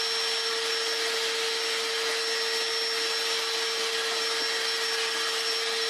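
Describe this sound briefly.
Shop vacuum switched on, its motor spinning up to a steady hum and high whine as the hose sucks ash out of a wood stove's firebox.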